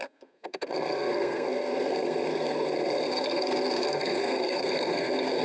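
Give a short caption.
A few clicks and knocks as the brass piece is set in the vise.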